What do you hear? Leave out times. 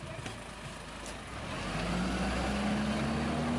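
Side-loader rubbish truck: a few knocks and rattles from the hopper and body.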